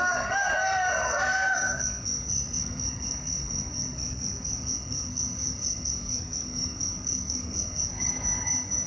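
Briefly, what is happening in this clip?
Insects chirping, a steady high-pitched pulsing trill that keeps going throughout.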